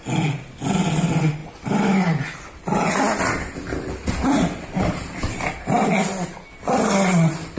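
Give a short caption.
A Shih Tzu and a French Bulldog growling as they wrestle in play.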